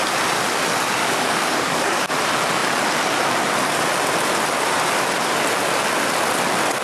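Heavy rain pouring down in a dense, steady hiss, heard from under a camper's awning.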